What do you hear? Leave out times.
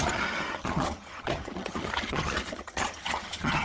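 Hiking footsteps on rocky canyon ground.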